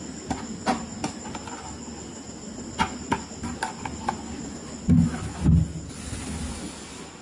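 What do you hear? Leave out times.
Handling noise from plastic toys: scattered small clicks and taps as a plastic toy keyboard is picked up, held and set down on a mat.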